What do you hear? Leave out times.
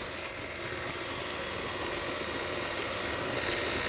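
Electric tilt-head stand mixer running steadily, its beater working a thick creamed butter-and-sugar mixture in a glass bowl, slowly growing louder.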